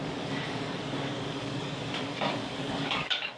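Stick-welding arc crackling and hissing steadily over a low hum, then breaking off abruptly about three seconds in. A few light metal clinks come just before it stops.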